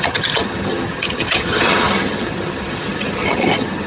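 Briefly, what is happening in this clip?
Computer keyboard being typed on: faint, irregular key clicks as a word is typed.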